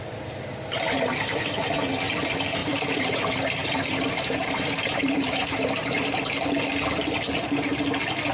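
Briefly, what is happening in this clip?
Water gushing into a plastic water tank.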